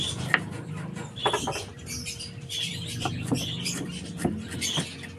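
Kitchen knife dicing cucumber on a wooden chopping board: irregular sharp chops, about one or two a second. Repeated short high chirps sound in the background.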